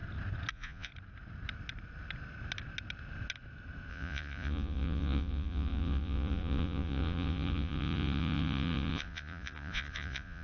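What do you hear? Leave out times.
A motorbike riding along at speed.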